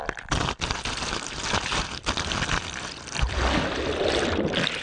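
Pool water splashing and sloshing right against a GoPro camera held at the water's surface, with many short sharp splashes and knocks. Near the end the sound turns to a heavier churning gurgle as the camera dips under the water.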